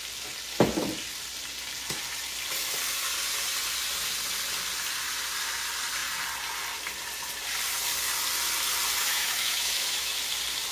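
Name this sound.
frying oil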